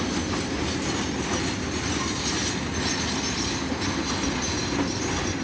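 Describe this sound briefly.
Container freight wagons rolling past: a steady rumble of steel wheels on rail.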